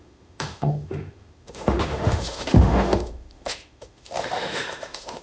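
Books being handled and set aside: rustling, with one dull thump about two and a half seconds in and a few light knocks after it.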